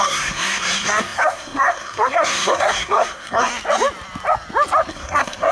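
Dogs barking excitedly in quick succession, about three short yelping barks a second, while chasing a radio-controlled car.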